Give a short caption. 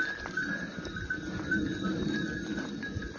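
A flock of sheep on the move, hooves shuffling and ticking on the ground, with small bells tinkling over it.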